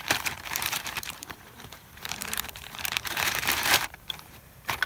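Thin plastic bag crinkling and rustling in a run of irregular crackles as it is handled and closed at the top, loudest about four seconds in.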